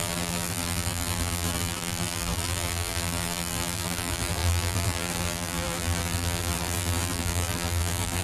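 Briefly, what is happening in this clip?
Steady rain falling on a road and surroundings, an even continuous hiss, with a low steady rumble underneath.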